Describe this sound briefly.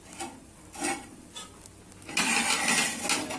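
Steel spatula scraping and tapping against a dosa tawa as a crisp dosa is turned and worked on it.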